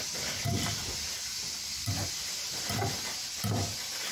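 A perforated metal ladle stirring and pressing moist, sauce-soaked crumbled steamed dough in a ceramic bowl: a few short wet strokes about a second apart over a steady hiss. The dough is being moistened with its sauce so it can soak it up.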